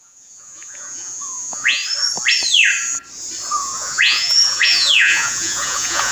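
A bird calling twice, each call a loud swooping phrase that rises and then falls in pitch, over a steady high-pitched whine.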